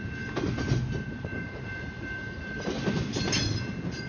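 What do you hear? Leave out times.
Loaded double-stack intermodal train's well cars rolling past at a grade crossing: a steady heavy rumble with wheels clacking at irregular intervals, and a steady high-pitched tone above it.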